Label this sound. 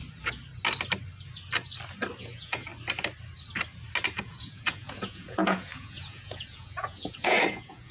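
rooster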